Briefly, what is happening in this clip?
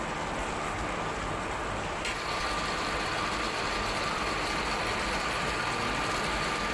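Chicken feet simmering in a soy and oyster sauce in a wok: a steady sizzling, bubbling hiss.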